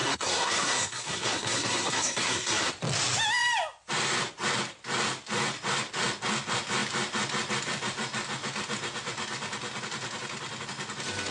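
Steam locomotive getting under way: heavy, irregular chuffs with steam, a short whistle about three and a half seconds in that drops in pitch as it ends, then steady chuffing that speeds up and grows quieter.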